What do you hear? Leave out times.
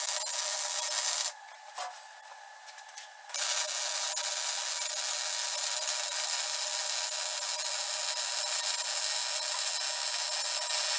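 Arc welding a lap joint in a steel loader bucket: the arc gives a steady hiss in three runs.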